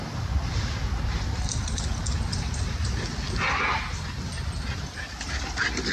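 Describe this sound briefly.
A Keeshond and a Boston Terrier playing chase on a grass lawn: faint footfalls and rustling.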